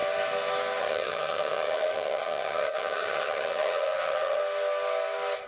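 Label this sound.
steam whistle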